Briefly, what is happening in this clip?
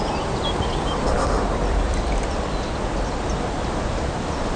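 Steady low rumble of wind on the microphone outdoors.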